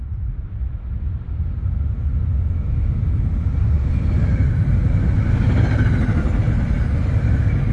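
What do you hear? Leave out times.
NJ Transit electric passenger train, a locomotive hauling bilevel coaches, passing on the next track.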